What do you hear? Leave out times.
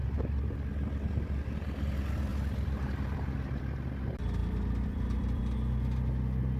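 Auto-rickshaw engine running steadily while the rickshaw drives along, heard from inside the open cab as a loud low drone.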